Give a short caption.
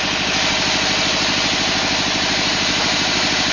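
Band sawmill running steadily, its motor and blade giving a continuous machine drone with a dense hiss, without a break.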